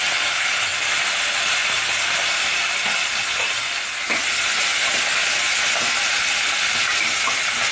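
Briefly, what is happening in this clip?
Chopped shallots sizzling in hot oil with popped mustard and cumin seeds in a stainless steel pressure cooker: a steady frying hiss.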